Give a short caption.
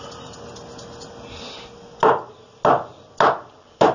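Food preparation at a kitchen counter: faint handling sounds.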